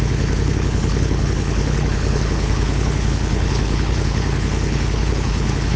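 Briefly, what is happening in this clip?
Honda SH350i scooter's single-cylinder engine running steadily at low revs.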